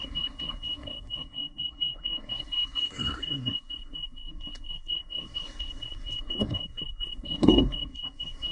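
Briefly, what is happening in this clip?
Handheld electromagnetic-field meter beeping rapidly and steadily in a high pitch, its alarm sounding while it reads high field values.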